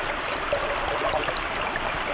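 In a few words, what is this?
stream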